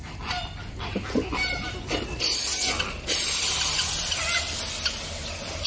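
Fowl clucking and calling in short, quick notes, with a loud hissing rasp about two and a half seconds in.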